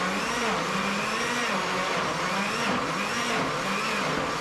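Electric blender running, puréeing tomatoes, its motor pitch dipping and recovering again and again as the load shifts.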